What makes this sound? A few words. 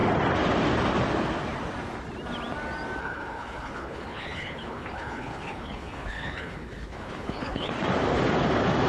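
ocean waves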